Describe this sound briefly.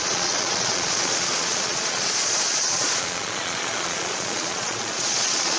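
Sea surf rolling and breaking onto a sandy shore: a steady rush of water that swells louder several times as waves break.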